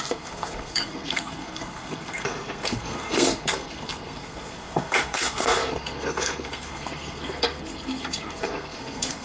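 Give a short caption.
Wooden spoon and plastic fork tapping and scraping against a glass bowl of ramen, in scattered short clicks, with a few louder knocks, along with close-up eating sounds.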